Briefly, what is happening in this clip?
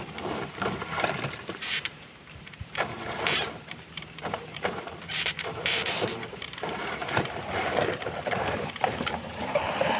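Electric scale RC crawler driving through dry grass and brush: irregular crackling and scraping of stalks against its tyres and body, over a faint motor and gear hum.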